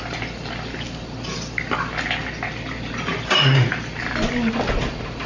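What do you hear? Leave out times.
Kitchen clatter: dishes and utensils clinking and knocking in short, scattered strokes.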